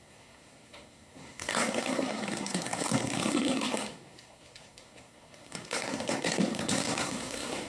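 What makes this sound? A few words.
cardboard box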